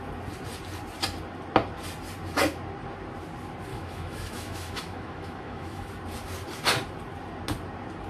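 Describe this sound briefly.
Kitchen knife knocking on a plastic cutting board while slicing raw chicken.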